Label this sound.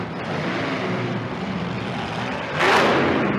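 monster truck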